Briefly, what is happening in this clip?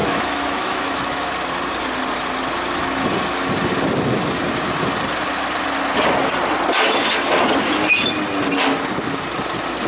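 Rubbish truck working, its engine and machinery giving a steady hum that rises and falls a little.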